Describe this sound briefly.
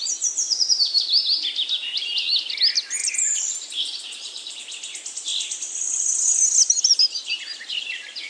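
Birdsong.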